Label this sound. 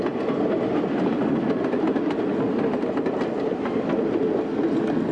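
steam train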